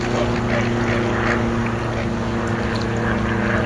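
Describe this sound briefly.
A flock of greater flamingos calling with short, goose-like honks during their group courtship display.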